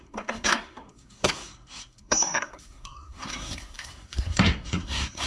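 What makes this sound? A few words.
power tool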